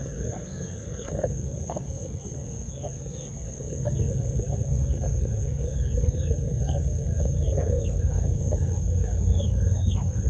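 Frogs calling: many short chirps that fall in pitch, a couple a second, with a row of lower, evenly spaced notes in the second half. A steady high whine runs underneath, and a low rumble grows louder about four seconds in.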